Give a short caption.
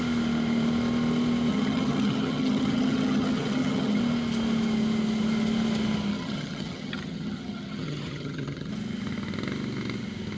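Quad bike (ATV) engine running on an off-road trail, holding a steady note.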